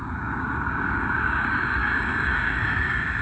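A long, slow breath out: a steady breathy hiss that begins suddenly, swells a little and holds for about four seconds, over a low background rumble.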